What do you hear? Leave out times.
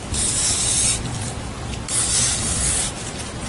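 Pull-bow ribbon being drawn up into a pompon, its pull strings sliding through the tape. It makes faint rustling, scraping hisses in three bursts, with a few light clicks.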